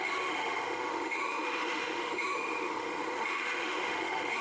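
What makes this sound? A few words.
train bell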